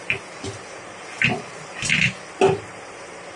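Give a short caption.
A handful of short knocks and soft thuds as raw chicken pieces go into a non-stick kadhai of masala and are pushed about with a plastic spoon.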